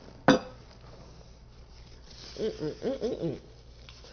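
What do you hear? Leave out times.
A woman eating a toasted BLT sandwich.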